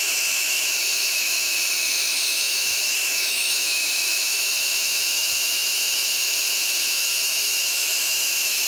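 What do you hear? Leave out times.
Brazing torch flame hissing steadily as it heats a copper fitting joint, with a steady high whistle running through the hiss. The sound shifts briefly a few times.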